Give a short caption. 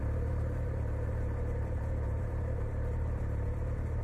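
2020 Kawasaki W800's air-cooled parallel-twin engine running with a steady low drone.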